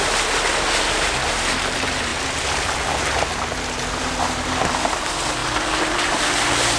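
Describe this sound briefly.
Jeeps driving through a muddy, water-filled trail rut: a steady wash and splashing of water thrown up by the tyres, with engine sound underneath.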